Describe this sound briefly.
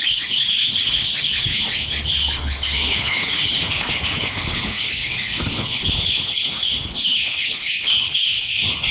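A flock of swiftlets chirping and twittering densely and without a break: the roosting sound inside a swiftlet house.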